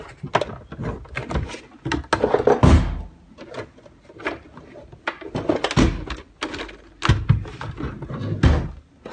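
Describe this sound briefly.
Plastic housing of a Compaq SLT 386s/20 laptop clicking and knocking as it is handled and pushed to slide the chassis out: a string of irregular clicks and thuds.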